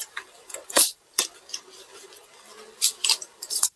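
Paper and sticky tape being handled and pressed down: scattered short crackles, with one sharp tap about a second in and a cluster of small crackles near the end.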